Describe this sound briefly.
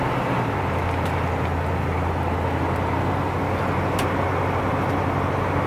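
1981 Chevrolet Camaro Z28's V8 engine running as the car is driven, heard from inside the cabin with road noise.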